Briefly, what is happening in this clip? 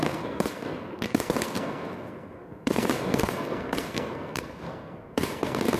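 Fireworks display.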